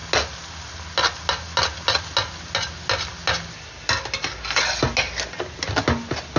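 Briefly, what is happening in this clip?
Sopes sizzling as they fry in oil in an enamelware pan.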